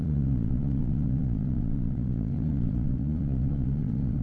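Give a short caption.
Inside a moving passenger train: the carriage's steady low rumble of running on the rails, with an even drone underneath.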